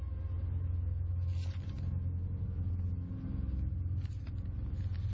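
A steady low rumbling drone, dipping briefly about three seconds in.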